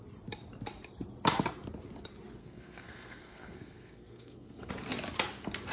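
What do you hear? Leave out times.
Handling noise from a stack of lithium pouch cells with a green busbar board being moved on a stone countertop.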